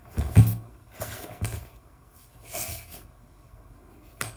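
Hands handling a sneaker and a smartphone: a few scattered light knocks and clicks, the loudest about half a second in, with a sharp click near the end.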